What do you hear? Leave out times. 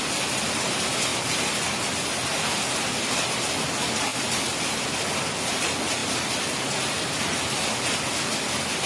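Heavy rain mixed with hail pelting a corrugated metal roof: a dense, steady hiss with faint ticks of stones hitting.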